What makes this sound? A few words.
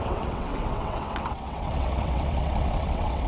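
bus engine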